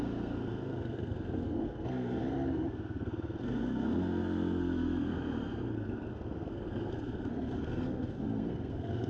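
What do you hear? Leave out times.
Dirt bike engine running under load on trail, its revs rising and falling repeatedly as the throttle is worked through the turns.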